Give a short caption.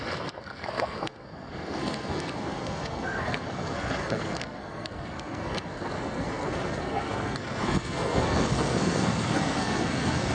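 Ocean surf rushing and breaking around a camera held at the waterline, with wind on the microphone.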